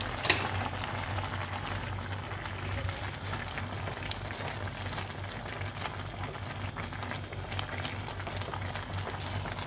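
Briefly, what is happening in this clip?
Instant noodles in water boiling in a pan, a steady bubbling hiss over a low hum.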